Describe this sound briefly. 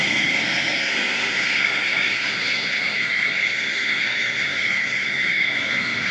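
Cessna 550 Citation II business jet taxiing.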